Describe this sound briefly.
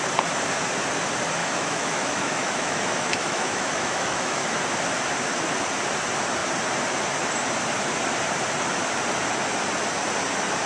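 Steady rush of creek water pouring below a dam.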